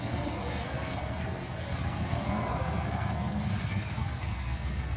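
Diesel flush and sludge draining out of a 1939 Ford flathead V8's oil pan in a steady stream and splattering on the ground, over a continuous low rumble. The pan is being emptied of the diesel used to clear out sludge after it sat full of water.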